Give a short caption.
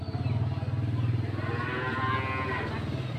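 Several drawn-out animal calls, each with a rising and falling pitch.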